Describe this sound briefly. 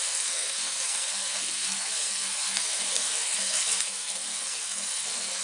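Metal spatula scraping and stirring prawn masala in an aluminium pressure cooker, over a steady sizzle of frying.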